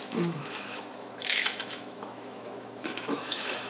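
Crisp fried tortilla taco shell, cooked a little too long, crunching as it is bitten and chewed: a crunch at the start, another about one and a half seconds in, and a fainter one a little after three seconds.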